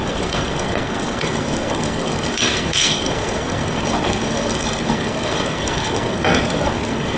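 Steady hiss of kitchen background noise with light metal clinks of a utensil against stainless steel pans and containers. The two sharpest clinks come about two and a half and three seconds in.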